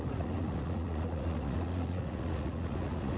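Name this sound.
miniature locomotive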